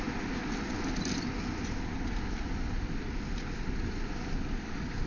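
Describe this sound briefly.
Bicycle ride through city traffic heard from a chest-mounted camera: a steady rumble of wind and road noise with passing traffic.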